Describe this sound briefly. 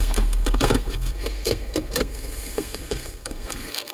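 Irregular clicks, taps and knocks of plastic interior trim and a screwdriver as a BMW E38 centre console and dash trim are prised apart by hand.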